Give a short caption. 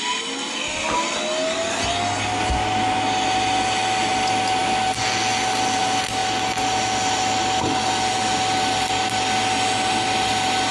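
TIG welding arc laying a fusion bead without filler metal: a steady hiss and buzz.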